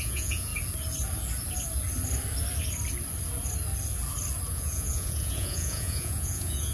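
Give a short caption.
Countryside ambience of insects and birds.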